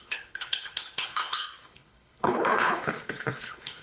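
A metal spoon clinking and scraping rapidly against a small glass bowl as thick sour cream is scraped out. From about two and a half seconds in, the spoon is stirring liquid batter in a plastic mixing bowl, scraping and knocking against its sides.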